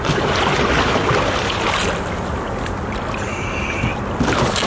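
Water sloshing and splashing at the side of a boat as a large musky moves in a landing net, with a few short sharp splashes among steady wind noise.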